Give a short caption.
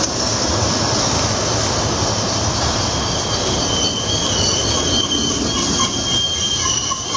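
BNSF manifest freight train's cars rolling past close by, a loud steady rumble and rattle of wheels on rail.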